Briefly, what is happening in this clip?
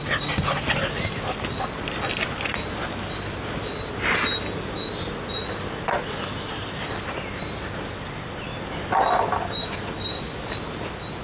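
A small songbird singing.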